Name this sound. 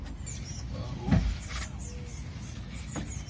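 window pane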